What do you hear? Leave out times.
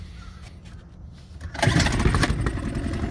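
A few knocks.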